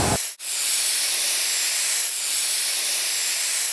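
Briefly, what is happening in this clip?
Aerosol spray paint can hissing steadily against a wall.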